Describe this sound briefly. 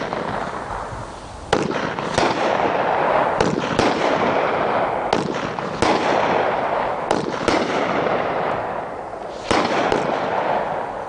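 Red Rhino 'Muscle Car Classics – Chevelle' consumer fireworks cake firing.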